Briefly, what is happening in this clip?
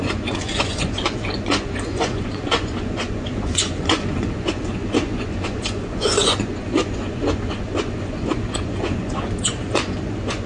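A person eating with his hands and chewing with his mouth closed: faint, scattered chewing clicks, with a few louder smacks now and then.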